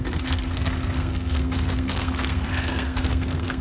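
A run of small clicks and rustles from jewelry and packaging being handled, over a steady low hum.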